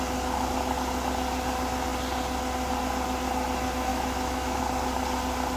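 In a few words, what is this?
concrete mixer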